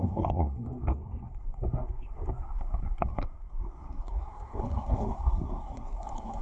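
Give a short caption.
Muffled underwater noise from a camera submerged in the sea: a steady low rumble with water swishing and gurgling around the housing, and scattered short knocks.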